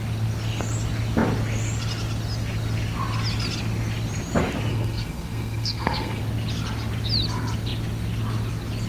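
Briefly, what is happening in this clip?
Birds chirping in short, high calls scattered over a steady low hum.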